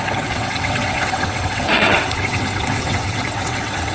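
Steady low hiss of a gas burner heating a pot of water for boiling rice, with one sharp clink a little under two seconds in.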